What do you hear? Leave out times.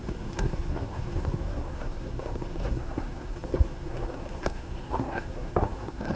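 Close-up chewing and biting of a mouthful of mutton biryani, with scattered light clicks of a metal spoon against the plate.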